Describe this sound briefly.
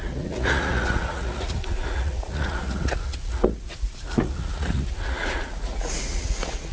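Low, uneven rumble of wind buffeting the microphone, with a few sharp knocks of a sawn beam being handled on the sawmill bed.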